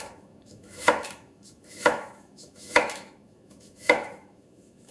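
Chef's knife slicing through a raw Korean radish on a wooden cutting board: five cuts about a second apart, each a short crunch ending in a sharp knock of the blade on the board.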